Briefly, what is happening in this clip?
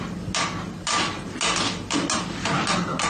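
Household furnishings rattling and clinking as a room shakes in an earthquake.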